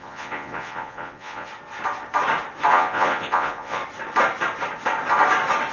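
Fiberglass abrasive mesh scrubbing the end of a 3/4 inch copper pipe in quick back-and-forth rasping strokes, cleaning the copper bright before flux and solder. The strokes grow louder about two seconds in.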